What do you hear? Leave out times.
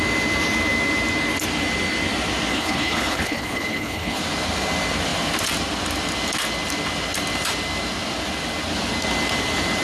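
Steady machine hum with a faint high whine, broken by a handful of sharp clicks and knocks as plastic and metal parts inside an Epson printer are handled.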